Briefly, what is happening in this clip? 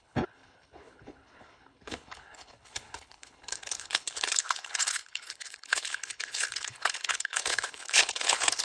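Foil wrapper of a 1991 Upper Deck football card pack crinkling and tearing as it is opened by hand.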